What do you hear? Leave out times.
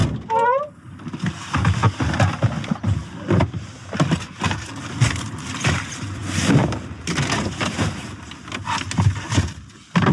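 Boards and gear being handled and loaded into the back of a car.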